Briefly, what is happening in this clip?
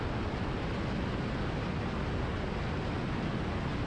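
Microlight aircraft in flight: a loud, steady rush of wind and engine noise.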